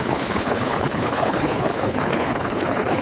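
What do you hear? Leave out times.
Helicopter hovering low and close, its rotor and engine making a steady loud rushing noise, with wind from the rotor wash buffeting the microphone.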